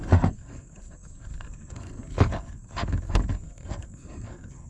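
Handling noise from a plastic backup camera and its USB cable: a few sharp clicks and knocks, the loudest just after the start and about two and a half seconds in, with light rustling between. A steady high-pitched tone sounds underneath.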